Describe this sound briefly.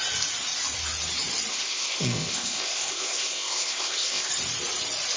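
Chicken pieces frying in oil in a metal kadai: a steady sizzle with a few faint pops.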